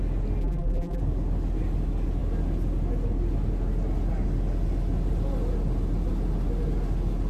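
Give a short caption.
Ferry's engine running with a steady low drone, faint passenger voices underneath.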